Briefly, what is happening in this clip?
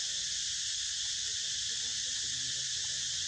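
A steady, high-pitched insect chorus, loud and unchanging.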